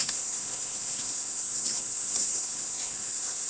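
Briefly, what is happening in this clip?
Steady high-pitched insect chorus outdoors, with a few light scattered clicks.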